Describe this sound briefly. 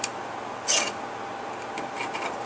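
Hands working the plastic blade grips, screws and nuts of a small RC helicopter's rotor head: scattered light rubbing and small clicks.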